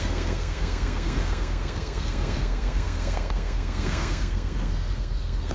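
Tent canvas rustling as a tipi's fly is lifted, unfolded and spread out by hand, against steady outdoor background noise.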